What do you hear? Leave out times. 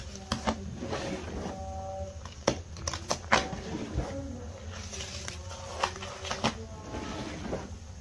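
Gloved hands hand-mixing a thick, foamy soap paste of dish soap and detergent powder in a plastic tub: irregular wet squelches, crackling foam and sharp clicks.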